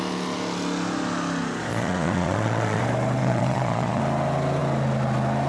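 Off-road buggy's engine easing off, then revving up about one and a half seconds in and held at steady high revs as the buggy drives into a mud pit on its big mud tyres.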